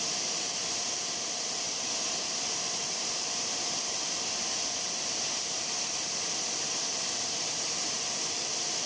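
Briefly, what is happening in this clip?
Tongda TDW 350D extrusion blow moulding machine running steadily: an even, loud high hiss with a few constant humming tones underneath.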